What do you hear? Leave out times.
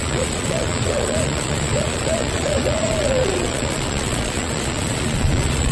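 Owl hooting faintly in the distance.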